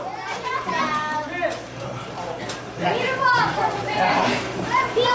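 Children in an audience shouting and cheering in high voices, with a low steady hum underneath.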